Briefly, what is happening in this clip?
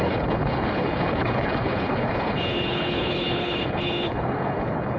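Steady wind rush on the microphone and road noise of a vehicle riding along a paved road, with two short high-pitched horn blasts.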